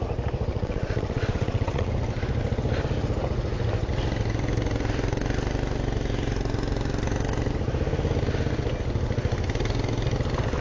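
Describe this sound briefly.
Royal Enfield motorcycle engine running steadily as the bike is ridden slowly over a rough, rocky track.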